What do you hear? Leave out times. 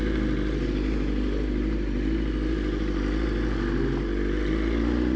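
Superbike engine heard from the rider's own bike.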